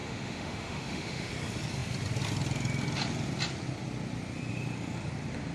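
Street traffic, with motorcycles and cars driving past: a steady rumble of engines and tyres, and a few brief sharp sounds about halfway through.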